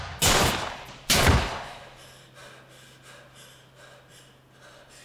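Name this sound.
gunshot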